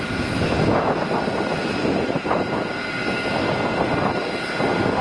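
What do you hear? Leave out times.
Twin turboprop engines and propellers of a De Havilland Canada Dash 8-300 at takeoff power, a steady drone with a high whine.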